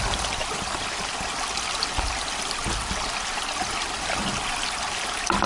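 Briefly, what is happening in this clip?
Steady water hiss heard underwater, from a submerged camera beside a baited fishing hook, with scattered knocks and bumps.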